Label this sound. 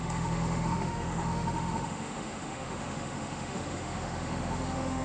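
diesel engine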